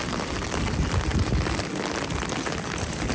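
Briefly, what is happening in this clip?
Steady heavy rain hissing on wet pavement and buildings, with a few short low thumps scattered through it.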